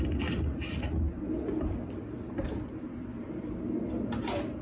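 A few faint, sharp clicks and taps of kitchen utensils against a glass mixing bowl as oil is poured over spices, over a low steady hum.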